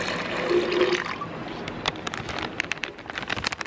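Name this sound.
water pouring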